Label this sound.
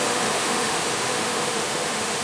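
gas torch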